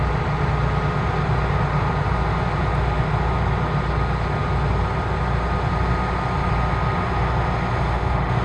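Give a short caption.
Claas Tucano 440 combine harvester running under load while cutting grain.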